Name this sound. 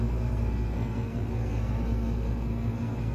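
hum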